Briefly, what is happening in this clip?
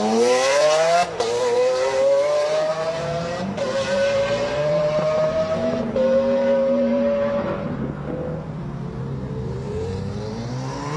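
Sports cars, among them a Lamborghini Aventador's V12, accelerating hard one after another. Each engine note sweeps up in pitch and drops back at every upshift.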